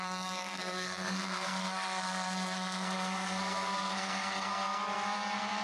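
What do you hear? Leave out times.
1300 cc four-cylinder touring race cars running hard on a wet track, the engine note holding high revs with slow rises and falls in pitch over a hiss of tyre spray.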